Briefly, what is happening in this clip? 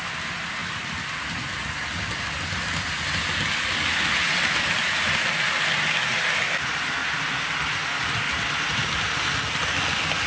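HO scale model train running on sectional track: a steady rolling noise of wheels on rails.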